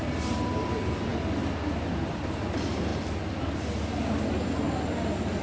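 Steady low hum and rumble of a hall's room noise, with faint voices in the background.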